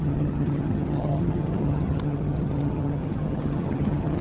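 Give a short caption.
Interior running noise of an SŽ class 510 Stadler FLIRT 4 electric multiple unit.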